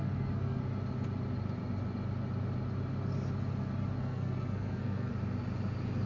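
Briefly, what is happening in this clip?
Diesel engine of forestry machinery running steadily, heard from inside an operator's cab.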